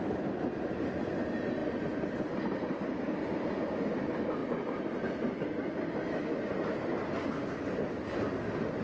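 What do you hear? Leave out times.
Freight cars of a CN manifest train (covered hoppers, lumber-loaded flatcars and tank cars) rolling past close by. Their steel wheels make a loud, steady rolling rumble on the rails.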